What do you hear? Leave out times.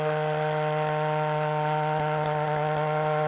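Oshima 2PS earth auger's 54 cc two-stroke engine running at full throttle as the 150 mm auger bores into soil.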